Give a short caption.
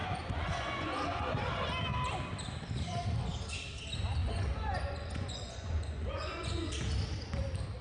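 A basketball dribbled on a hardwood gym floor, with repeated bounces and scattered voices from players and spectators, echoing in a large gym.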